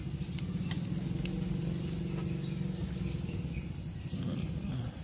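A steady low hum with several even tones in it, dipping briefly near the end. Over it come a few faint clicks as plastic wiring connectors are pushed onto a motorcycle's regulator-rectifier, and faint bird chirps.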